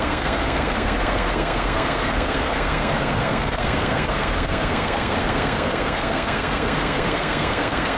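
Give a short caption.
Heavy rain falling steadily in a storm, a dense even hiss of rain on hard surfaces.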